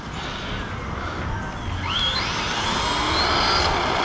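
Electric motor of a radio-controlled monster truck whining as it drives, the whine rising in pitch from about halfway in as the truck speeds up, over a steady background hiss.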